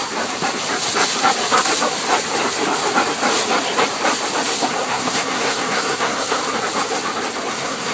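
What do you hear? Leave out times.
Dogs panting as they run about close by.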